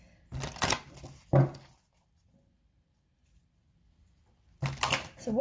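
Tarot cards being handled and shuffled by hand: a short rustle of cards about half a second in, then a sharp snap of the deck. After a pause, more card rustling starts near the end, followed by a spoken word.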